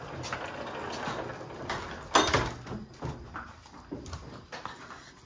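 Horses moving about in wooden barn stalls: scuffing and knocking, with one loud bang a little before halfway through and a smaller knock about a second later.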